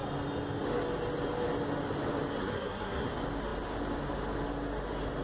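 Steady running noise of a Chennai Metro train heard inside the passenger car, with a faint hum that comes and goes.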